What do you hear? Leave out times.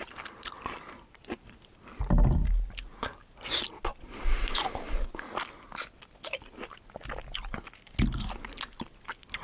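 A person eating close to the microphone: irregular wet mouth clicks, chewing and short slurps.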